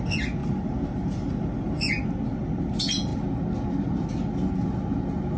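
Three short, high-pitched cheeps from a newly hatched cockatiel chick, the middle one falling in pitch, over a steady low background rumble.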